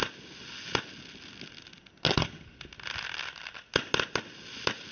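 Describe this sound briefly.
Fireworks display: aerial shells and multi-shot cakes going off in irregular sharp bangs.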